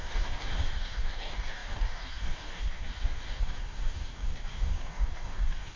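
Wind buffeting an outdoor camera microphone in irregular low rumbling gusts, over a faint steady hiss with a few light ticks.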